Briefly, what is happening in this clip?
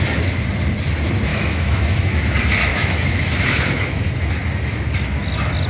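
Norfolk Southern freight train's double-stack container cars rolling past on the rails.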